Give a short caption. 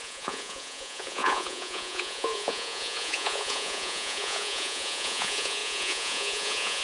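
Liver frying in oil in a stainless steel pot, a steady sizzle, stirred with a wooden spoon that knocks against the pot now and then; the sizzle is the sign that the cooking water has boiled off.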